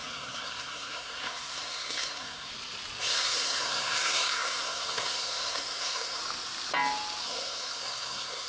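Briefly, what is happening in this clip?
Thick round-cut bacon frying on a plancha, its fat rendering out with a steady sizzle that swells a couple of times. A few sharp clicks are heard through it.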